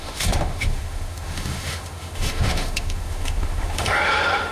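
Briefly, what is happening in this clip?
Steel pliers clinking and scraping against the thin sheet-metal clips and cover of a microwave magnetron as the clips are bent out: irregular metal clicks and knocks.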